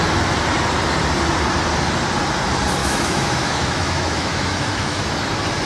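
Steady wash of airport background noise: distant aircraft and road traffic blended into an even rumble and hiss.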